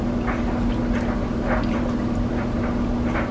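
Silicone spatula stirring a thin butter, flour and chicken-broth sauce in a ceramic-lined pot, with a few faint, irregular scrapes and sloshes over a steady hum.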